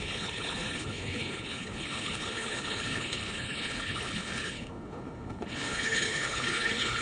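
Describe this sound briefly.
Toy remote-control excavator's small electric motors and gears whining as it drives its tracks and moves its arm.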